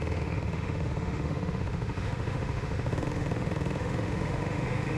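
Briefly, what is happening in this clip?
Honda CBR motorcycle running steadily while being ridden, its engine note fairly even over a steady rush of noise.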